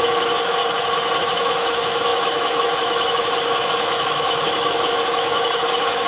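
Wood lathe running steadily at speed, its motor giving an even whine made of several fixed tones.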